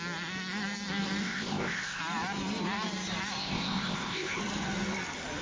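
Several motocross motorcycle engines revving up and down as the bikes ride the track, their pitch rising and falling constantly over a steady low drone.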